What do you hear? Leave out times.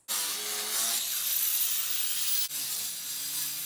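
Power tool cutting USG Durock cement board.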